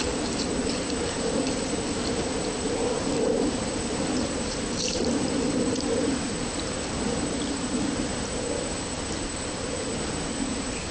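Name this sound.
water fountain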